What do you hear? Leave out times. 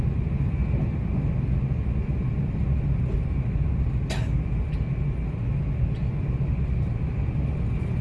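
Cabin noise inside a Meitetsu 2200 series electric train running at speed: a steady rumble of wheels on rail.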